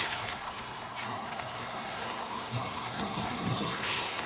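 Stock and rice coming to the boil in a frying pan over high heat: a steady bubbling hiss, with a wooden spoon stirring through it and two brief swells as it is pushed around.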